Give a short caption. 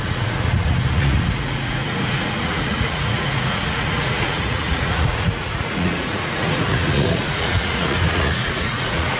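Hand-held hair dryer running steadily, blowing dust off the circuit board of an open CRT television.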